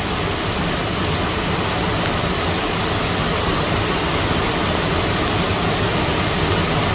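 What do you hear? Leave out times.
Muddy floodwater of a river in flash flood rushing and pouring over a curved weir.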